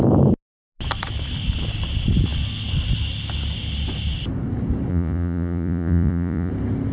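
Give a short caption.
Wind buffeting the microphone outdoors, a gusty, uneven low rumble.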